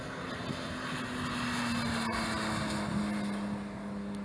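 2018 Porsche 911 GT3's naturally aspirated flat-six engine running as the car drives past on the circuit, a steady note that drops slightly in pitch, loudest about two seconds in.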